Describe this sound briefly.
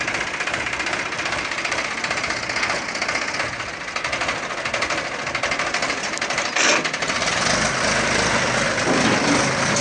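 Mahindra 265 DI tractor's three-cylinder diesel engine working under heavy load as the tractor strains to pull its trailer free of where it is stuck.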